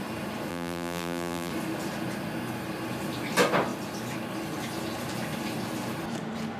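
Tap water running steadily into a kitchen sink, with one brief, louder burst of noise about three seconds in.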